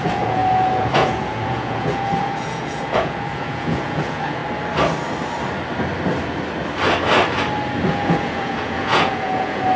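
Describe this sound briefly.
Tram running on its rails, heard from inside the car.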